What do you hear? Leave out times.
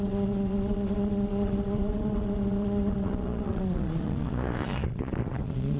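Quadcopter's DJI 920KV brushless motors and propellers humming steadily, heard close from the onboard camera.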